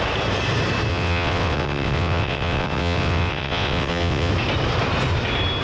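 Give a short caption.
Double-stack intermodal container train's well cars rolling past steadily, wheels clattering over the rails. A faint high-pitched wheel squeal comes and goes.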